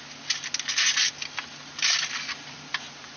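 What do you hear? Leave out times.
Small mosaic tiles clicking and clinking against one another as tile sheets and loose pieces are handled and pressed into thinset.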